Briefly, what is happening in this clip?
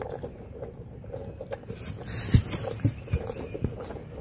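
Miniature foal chewing crushed pelleted horse feed from a plastic tub.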